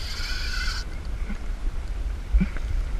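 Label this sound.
fishing reel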